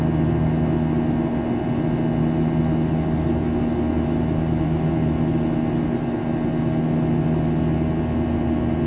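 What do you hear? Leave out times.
Boeing 737-800's CFM56-7B turbofan engines heard from inside the passenger cabin in flight.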